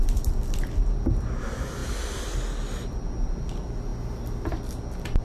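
Fingers squishing and picking at rice and salmon in a bowl, with a low thump at the start and a few soft, scattered wet clicks.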